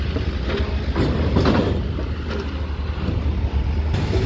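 Medium tourist bus running as it drives off a ferry's steel ramp, over a steady low rumble, with a few knocks in the first two seconds or so.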